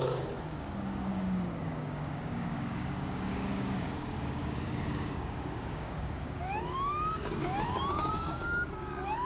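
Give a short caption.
Car engines running as cars drive out of a car show.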